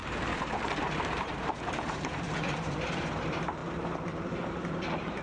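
Vehicle engines running loudly through modified exhausts, with a steady low engine note that grows stronger about one and a half seconds in.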